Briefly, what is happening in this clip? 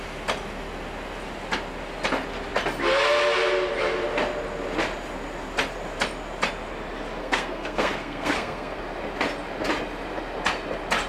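Steel wheels of passenger carriages clicking over rail joints as a train rolls past, a steady clickety-clack over a continuous rumble.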